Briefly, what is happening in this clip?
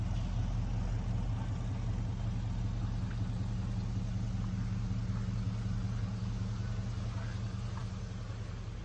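LS V8 engine in a 1955 Chevrolet Bel Air idling steadily.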